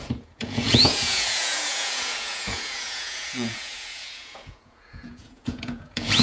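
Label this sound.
cordless drill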